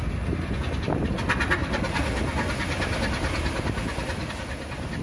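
Heavy cable-handling machinery running with a steady low rumble, with a spell of rapid rattling clicks about a second in.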